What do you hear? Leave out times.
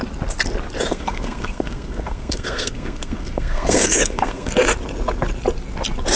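Close-miked eating sounds: a person chewing and biting food, with irregular sharp crunches and clicks and a few longer, louder mouth noises.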